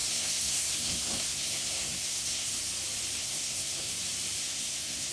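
Minced beef sizzling steadily in hot oil in a frying pan as it is stir-fried with a spatula.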